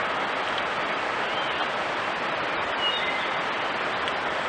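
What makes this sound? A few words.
outdoor ambience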